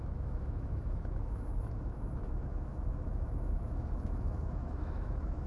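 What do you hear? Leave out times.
Mercedes SL500's M119 V8 running at a steady cruise, mixed with tyre and road noise, heard from inside the cabin. The engine runs smoothly with no misfire or hesitation now that its distributor caps have been replaced.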